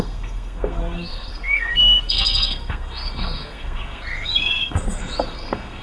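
Songbirds chirping and singing: a string of short, high calls, some rising, with a few faint taps.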